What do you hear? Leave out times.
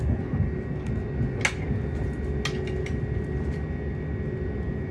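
Electric train running at speed, heard from inside the carriage: a steady low rumble with a constant hum and a thin whine, and a few sharp clicks.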